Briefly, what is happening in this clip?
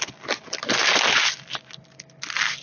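Baseball card pack wrappers being torn open and crinkled by hand, a long run of irregular crackling rustles as the cards are pulled out.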